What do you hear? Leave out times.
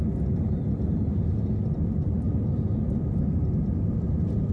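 Cabin noise of an Airbus A320 climbing out after takeoff, heard from a window seat: its twin turbofan engines make a steady deep rumble, with faint steady whining tones above it.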